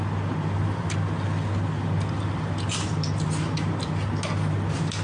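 A steady low machine hum fills the kitchen, with a few light clicks and clinks of a metal spoon in the dish of chana chaat.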